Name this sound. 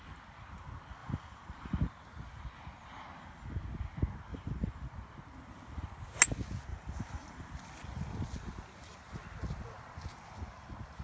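golf shot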